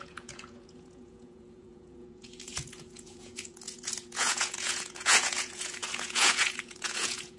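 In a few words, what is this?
plastic wrapper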